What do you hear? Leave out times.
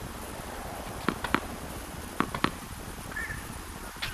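Tennis ball bouncing on a hard court between points, a scattering of sharp single knocks.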